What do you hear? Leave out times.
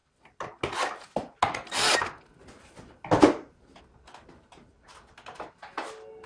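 Short spurts of a cordless drill-driver fastening screws, with clicks and knocks as the belt cover and parts are fitted back on the saw.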